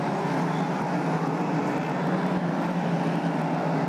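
Several dirt-track speedway race cars' engines running together as they lap the oval, a loud, steady engine noise.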